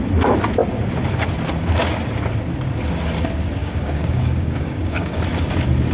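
Palm fronds rustling as one is laid on the shelter roof and arranged by hand, with a few light knocks in the first second, the loudest about half a second in, and another near two seconds.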